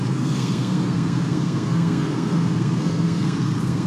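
A steady low hum of background noise with no distinct events.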